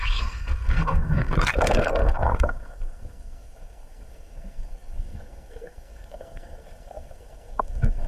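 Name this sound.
scuba regulator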